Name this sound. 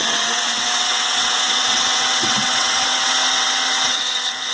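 rotary tool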